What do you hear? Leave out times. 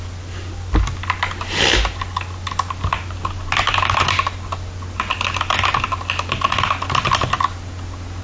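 Typing on a computer keyboard: bursts of rapid keystrokes with short pauses between them, over a steady low hum.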